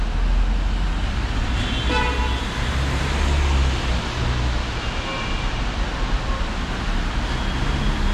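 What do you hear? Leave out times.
City street traffic running steadily.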